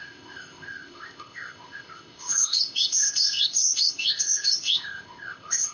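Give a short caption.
Caged cinereous tit (gelatik batu) singing.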